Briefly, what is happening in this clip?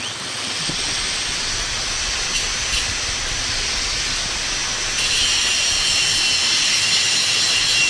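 Steady rushing hiss of water spraying and falling from a scaffold-frame artificial rain shelter, with gusts of low rumble.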